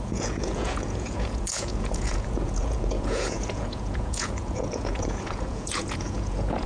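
Close-up eating sounds of a mouthful of instant noodles being sucked in and chewed, with scattered sharp wet mouth clicks. The loudest click comes nearly two seconds in.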